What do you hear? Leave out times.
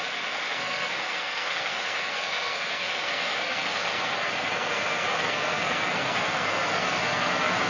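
New Holland T9.450 four-wheel-drive tractor and CR8090 combine harvester running while harvesting corn.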